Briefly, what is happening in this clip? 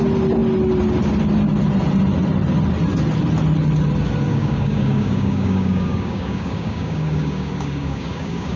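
Inside a LiAZ 5292.67 city bus with its YaMZ-53624 engine and ZF automatic gearbox.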